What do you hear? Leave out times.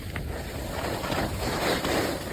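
Skis sliding and scraping over hard-packed snow at speed, mixed with wind rushing over the microphone, the noise swelling and fading.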